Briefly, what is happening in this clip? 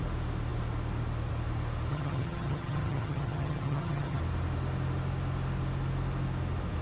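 Light aircraft's piston engine running at low, taxi power, heard close from the cowling, steady with a few slight shifts in pitch.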